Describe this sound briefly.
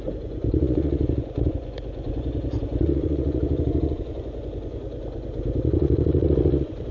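Honda NC700's 670 cc parallel-twin engine on a dirt-track ride.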